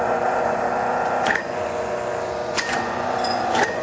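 Kranzle electric pressure washer running with a steady motor-and-pump hum, its pitch shifting briefly with a click about one and a half seconds in, near three seconds and near four seconds.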